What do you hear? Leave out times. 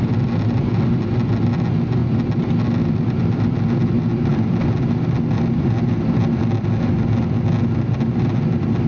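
Steady cabin noise inside a Boeing 777-300ER on descent: an even, low drone from its GE90 engines and the airflow past the fuselage, heard near the wing.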